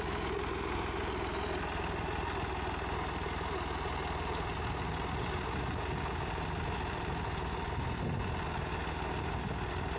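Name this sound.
tractor engine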